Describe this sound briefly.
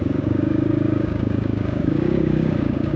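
Dirt bike engine running under a rider on a trail.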